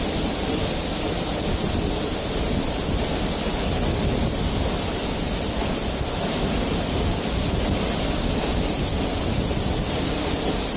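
Waterfall: a tall cascade of water pouring down a rock face, a loud, steady rushing noise that does not change.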